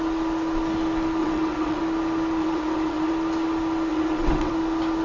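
A steady, even-pitched electrical hum from running micro-soldering bench equipment, with a soft knock about four seconds in.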